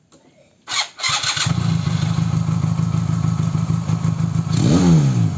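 Custom twin-cylinder engine of a Honda street cub motorcycle starting about a second in and then idling steadily. Near the end it is revved once, the pitch rising and falling back.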